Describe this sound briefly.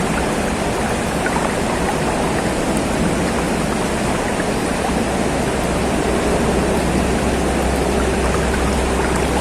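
Shallow river water running over a stony riffle: a steady, even rush of flowing water.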